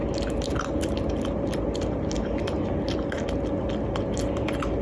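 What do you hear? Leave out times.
Shiba Inu chewing a Milk-Bone dog biscuit: a steady run of irregular crisp crunches, with a few louder cracks as pieces break.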